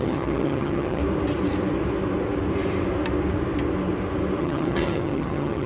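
Steady mechanical kitchen hum with a low drone, broken by a few sharp clicks of a metal slotted spatula knocking against the pot as the mutton pieces are stirred, the loudest a little after four and a half seconds in.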